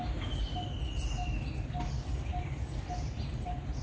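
A bird repeating one short, steady note a little under twice a second. Early on a longer whistle slowly falls in pitch. Underneath is a steady low rumble.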